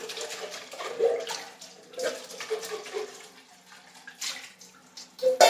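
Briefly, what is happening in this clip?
Tap water running into a sink while stainless-steel pots and pans are washed by hand, with scrubbing and several clanks of metal utensils.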